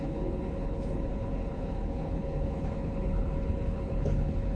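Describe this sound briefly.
Inside a Končar low-floor electric multiple unit (HŽ series 6112): the steady hum and whine of its electrical equipment.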